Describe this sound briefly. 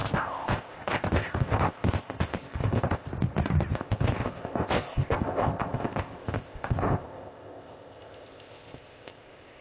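Mass detonation of about 100 tons of disused artillery munitions. A low rumble starts.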